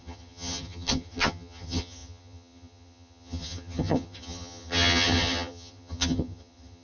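Tikka T1X .22 bolt-action rifle being handled after a string of shots: a few sharp clicks of the bolt being worked, a knock, a rustling noise about a second long, then a couple more clicks.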